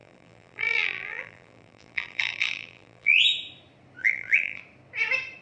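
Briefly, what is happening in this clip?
Rose-ringed parakeet calling.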